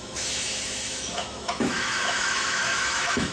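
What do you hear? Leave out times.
2006 Fadal VMC 8030 HT CNC machining centre changing tools.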